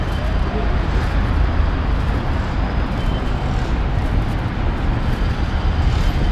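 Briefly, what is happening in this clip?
Steady street traffic noise from passing cars.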